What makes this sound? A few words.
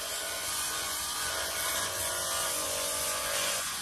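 circular saw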